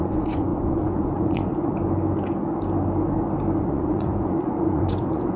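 A person chewing food with the mouth closed, with a few small wet clicks and smacks, over a steady low hum.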